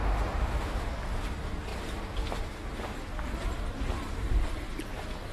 Ascolto il tuo cuore, città. I listen to your heart, city. Chapter IX - Round Noon bells and Valentino Park in the time of COVID1 Soundwalk
Sunday March 14th 2020. San Salvario district Turin, to Valentino park and back, five days after emergency disposition due to the epidemic of COVID19.
Start at 11:49 p.m. end at 12:49 p.m. duration of recording 59'30''
The entire path is associated with a synchronized GPS track recorded in the (kmz, kml, gpx) files downloadable here:
Piemonte, Italia, 15 March 2020